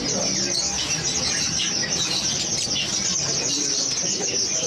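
A room full of caged small birds chirping together in a dense, continuous high chatter, with no single call standing out.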